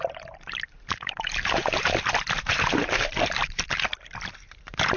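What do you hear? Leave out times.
Sloshing, gurgling seawater heard from a camera held underwater, with a splash as it goes under and several sharp knocks against the housing along the way.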